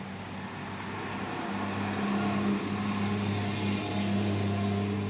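Motor vehicle engine on the road, a steady low hum that grows louder about one and a half seconds in and holds, with general road traffic noise underneath.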